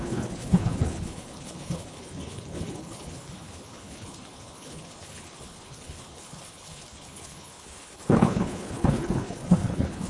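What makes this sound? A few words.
thunderstorm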